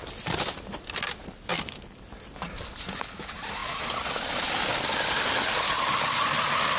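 An RC rock crawler's electric motor and gears whining under throttle, the whine building steadily louder over the second half. Before it, a few scattered clicks and knocks.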